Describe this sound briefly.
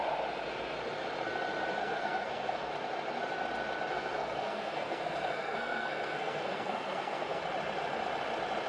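Radio-controlled scale model trucks driving slowly past, their engine sound running steadily.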